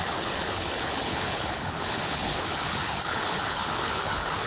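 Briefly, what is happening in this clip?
Watering can with a rose head showering water onto a tray of lettuce seedlings in pots of soil: a faint, steady patter of falling water.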